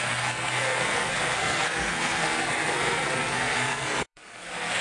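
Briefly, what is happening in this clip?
HO scale model trains running on the layout: a steady rattling rumble of small wheels on rail.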